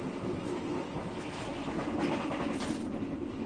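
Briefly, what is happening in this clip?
Passenger train running, heard from inside the coaches: a steady rumble of wheels on rail with scattered sharp clacks.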